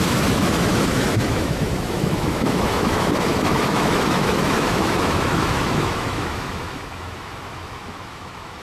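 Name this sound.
sea waves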